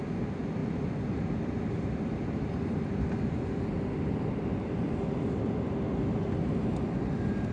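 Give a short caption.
Steady cabin noise inside an Airbus A320 descending to land: airflow and engine noise heard through the fuselage.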